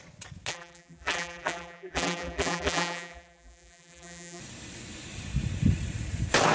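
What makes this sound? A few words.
firecracker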